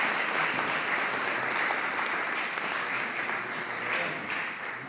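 Audience applauding: a steady round of clapping that tails off near the end.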